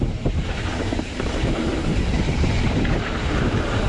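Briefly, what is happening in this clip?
Mountain bike descending a dirt flow trail: a continuous rumble of tyres rolling over the trail and wind buffeting the helmet or chest camera's microphone.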